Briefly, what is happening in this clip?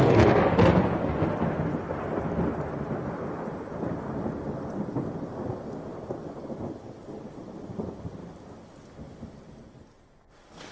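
Two long peals of thunder.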